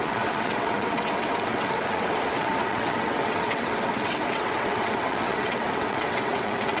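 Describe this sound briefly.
Light single-engine airplane heard from inside the cockpit while rolling along the runway after landing: the engine and propeller running at low power under a loud, steady rush of noise with light rattling. One engine tone slowly falls in pitch.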